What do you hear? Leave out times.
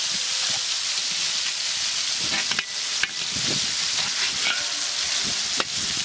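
Whole tomatoes, garlic cloves and dried red chillies frying in hot oil in a large metal pot, a steady sizzle, stirred with a metal ladle that knocks against the pot a few times.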